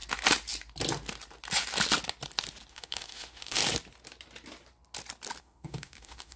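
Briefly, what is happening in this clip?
Plastic wrapper of a 2021 Panini Mosaic football card pack being crinkled and torn open by hand. It makes a run of irregular crackles and rips, with several louder tears along the way.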